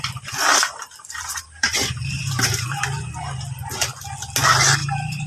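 A metal ladle stirring a simmering stew in a wok, with several scrapes and knocks against the pan; the loudest comes late on.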